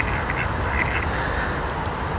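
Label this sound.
duck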